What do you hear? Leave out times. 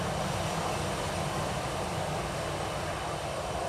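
Southwest Boeing 737's jet engines running as the airliner taxis and turns on the runway.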